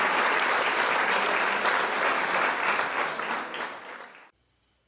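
Audience applauding, a dense clatter of many hands that fades away from about three seconds in and ends just before the close.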